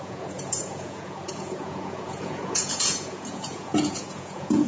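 Steel pot and steel lid clinking and knocking as they are handled, a handful of separate metallic knocks with the loudest clatter about two and a half seconds in.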